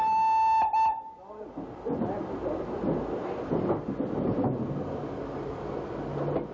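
Whistle of the ex-LB&SCR A1X 'Terrier' 0-6-0 tank engine No. 32670: one steady high blast of about a second, with a short second toot right after it. This is the loudest sound. Then comes the engine's steam exhaust, uneven chuffs and hissing as it moves slowly along.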